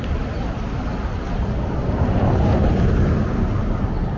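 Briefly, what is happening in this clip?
City street ambience: a steady low traffic rumble.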